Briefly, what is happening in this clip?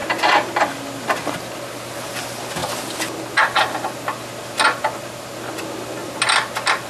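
Light metallic clicks and ticks of a wrench, nuts and washers as bolts are tightened through a wooden loom frame, coming in a few irregular clusters.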